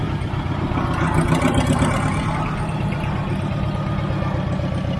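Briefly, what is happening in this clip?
Engine of a small red ride-on loader with pallet forks, running steadily.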